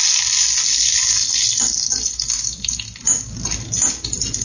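Hot oil sizzling in an iron kadai as curry leaves, dried red chillies and mustard seeds fry for a tempering; the hiss fades steadily. A steel ladle stirs the pan, with a few sharp clicks from about two seconds in.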